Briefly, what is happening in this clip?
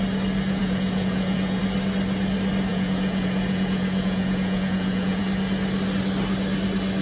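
Steady low machine hum, one unchanging tone over a soft even hiss.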